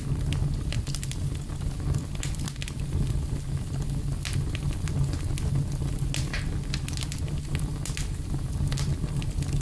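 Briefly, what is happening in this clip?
Wood campfire burning, the logs crackling with frequent sharp pops over a steady low rumble.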